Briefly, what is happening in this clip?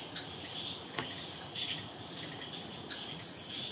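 Night insect chorus: a steady high trill with a lower chirping pulsing irregularly over it.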